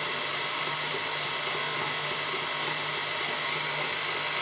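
Electric stand mixer running steadily on its lowest speed, its beater mixing sponge cake batter in a metal bowl.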